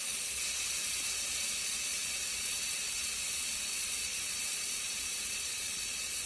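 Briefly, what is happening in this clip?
Instant Pot pressure cooker venting steam through its release valve during a quick pressure release: a steady hiss that slowly weakens as the pressure falls.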